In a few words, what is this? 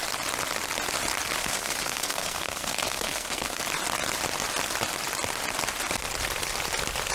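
rain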